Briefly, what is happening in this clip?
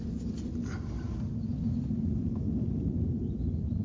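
Steady low outdoor rumble.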